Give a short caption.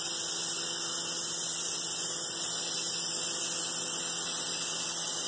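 Oxy-fuel machine cutting torch hissing steadily as it burns through steel plate on a CNC cutting table, with a faint steady hum underneath.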